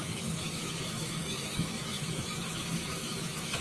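Kitchen tap running steadily, the stream splashing over a piece of pink salmon being rinsed by hand in a stainless steel sink.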